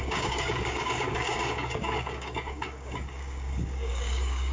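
IHI hydraulic excavator's diesel engine running as the machine digs, a steady low drone that swells slightly near the end.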